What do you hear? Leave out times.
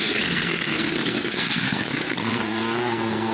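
Citroën C3 WRC rally car's turbocharged 1.6-litre four-cylinder engine at full throttle, passing and pulling away.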